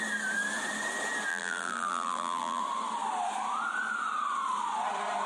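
Fire ladder truck's siren in a slow wail: one long fall in pitch, a quick rise, another fall and a rise again, over a steady low hum.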